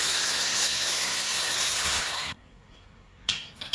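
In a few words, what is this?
power tool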